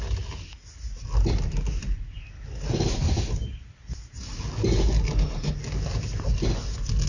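Steering noise from a 2009 Chevy Cobalt's front suspension as the steering wheel is turned, with the stabilizer bar links disconnected: faint creaking and crunching in several bouts. The owner believes the remaining noise comes from the worn strut bearings between the body and the strut.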